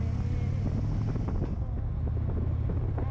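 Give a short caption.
Harley-Davidson Ultra Limited's V-twin engine running steadily at road speed with a deep, loud rumble, mixed with wind noise on the bike-mounted microphone.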